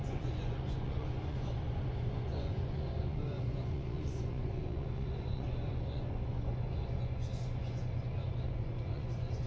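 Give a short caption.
Cabin sound of a Solaris Urbino 12 III city bus under way: its Cummins ISB6.7 inline-six diesel makes a steady low drone. Faint whining tones from the drivetrain shift up and down in pitch as it drives.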